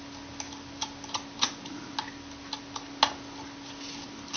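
Light, irregular metallic clicks and ticks as a pin tool works in the cap of a Kodak Retina IIC's film advance lever to unscrew it, over a steady faint hum.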